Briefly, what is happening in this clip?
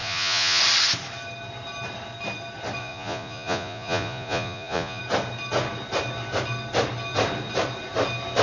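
K-36 narrow-gauge 2-8-2 steam locomotive No. 487 drifting slowly in and coming to a stop.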